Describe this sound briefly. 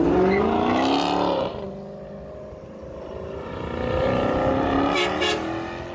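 Dodge Charger 392's 6.4-litre HEMI V8 accelerating hard from a stop.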